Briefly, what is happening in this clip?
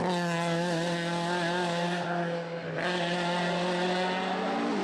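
Hill-climb race car engines at full throttle as cars take a tight bend and accelerate away one after another. The engine note rises in pitch and drops back at each gearchange, again and again, over a steady droning tone.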